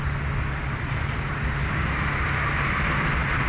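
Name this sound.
car engine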